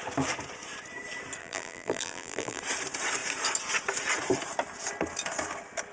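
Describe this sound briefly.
Kittens scrabbling and pawing in cat litter inside a plastic litter tray: irregular scratchy rustles with scattered sharp clicks and knocks.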